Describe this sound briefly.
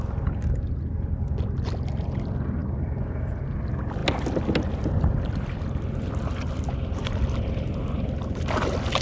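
Steady wind noise on the microphone and water moving around a kayak, with scattered knocks.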